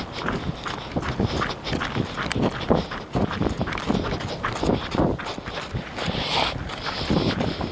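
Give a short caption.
Footsteps walking on a gritty dirt track.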